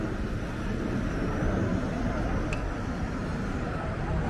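Steady low rumbling outdoor noise with faint voices of people in the background.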